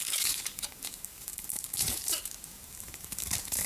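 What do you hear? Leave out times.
Dry, hard soap being cut and carved with a knife, crunching and crackling in short, irregular strokes with brief pauses between them.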